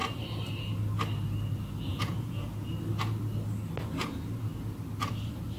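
Analog wall clock ticking faintly, about once a second, over a low steady hum. A single sharper click comes about four seconds in.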